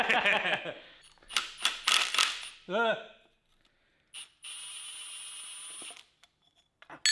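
Cordless impact driver running steadily with a thin high whine for about a second and a half as it spins out a power steering pump bolt on an LS1 V8. Metallic clinks of tools and parts come a couple of seconds before it, and a sharp metallic clink comes near the end.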